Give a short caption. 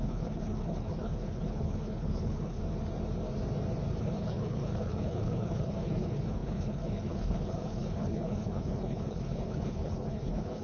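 Double-decker bus's diesel engine droning and road noise, heard from inside the passenger saloon while the bus drives along. The engine pitch slides up and down several times as it pulls away, changes gear and eases off.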